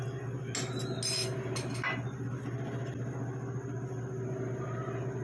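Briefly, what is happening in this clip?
Pan of pork simmering in its marinade on a stove, over a steady low hum.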